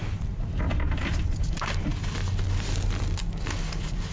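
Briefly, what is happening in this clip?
Hands crushing and crumbling dyed gym chalk and loose chalk powder: irregular soft, gritty crunches and crumbles.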